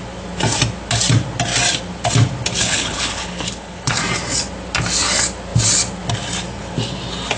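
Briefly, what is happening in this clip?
Metal disher scraping cake batter off the sides of a stainless steel mixing bowl, in runs of short scrapes with pauses between.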